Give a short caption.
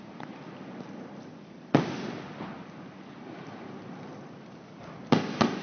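Aerial firework shells bursting.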